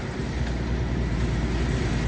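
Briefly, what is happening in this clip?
Case IH 1455XL tractor engine speeding up to drive its front-mounted hydraulic yard brush.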